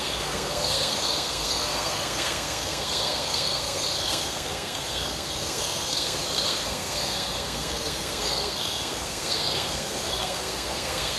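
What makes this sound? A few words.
bird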